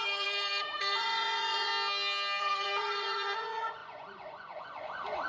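Fire engine sirens. A loud two-tone siren on a passing MAN fire engine steps between its tones about once a second, then cuts off about three and a half seconds in. A quicker up-and-down sweeping siren from the following fire engines is left, growing louder near the end.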